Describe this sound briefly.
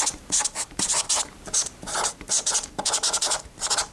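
Marker writing on a whiteboard.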